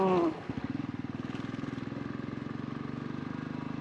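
Motorcycle engine running steadily under way, its firing pulses even. It is preceded by a short, loud pitched sound that rises and falls in pitch and ends about half a second in.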